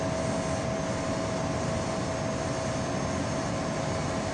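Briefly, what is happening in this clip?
Steady din of production-line machinery in a large factory hall.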